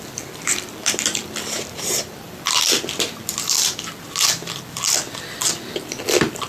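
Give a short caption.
Close-miked mukbang eating: chewing with crunchy bites of raw vegetables. Sharp crunches come irregularly throughout.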